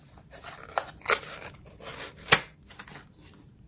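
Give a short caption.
A small cardboard box of steel impact sockets being handled and folded shut: irregular clicks, knocks and cardboard scrapes.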